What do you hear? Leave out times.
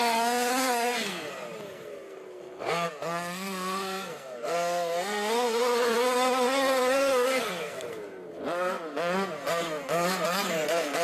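The 26 cc two-stroke petrol engine of an HPI Baja 5T 1:5 scale RC car, fitted with a Jet-Pro pipe, revving up and down over and over as the throttle is worked. Several times it drops back briefly before revving again.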